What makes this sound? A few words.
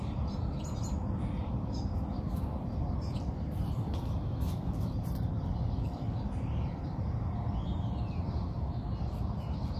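bird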